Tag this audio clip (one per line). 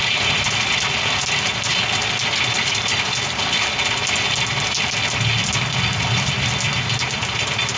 field-recording
lightning
nature
rain
rainstorm
storm
Summer
thunder
thunderstorm
weather